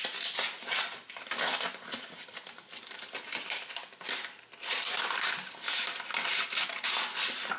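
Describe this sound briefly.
A paper envelope being opened by hand and the letter inside handled: irregular rustling and crinkling of paper in quick bursts.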